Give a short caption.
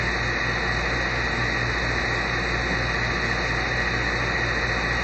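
Window air conditioner running.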